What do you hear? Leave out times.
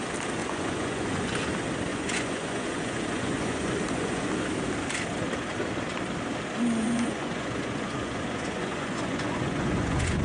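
A vehicle's engine running at idle.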